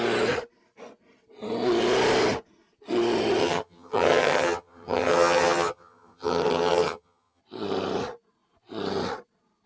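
A bear giving about nine short, loud calls in a row, each under a second long, about one a second, with brief silences between.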